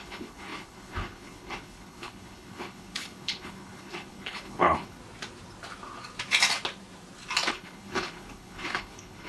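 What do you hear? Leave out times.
A thick-cut Slabs potato crisp being bitten into and chewed.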